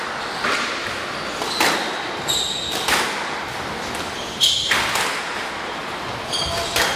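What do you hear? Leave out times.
Squash rally.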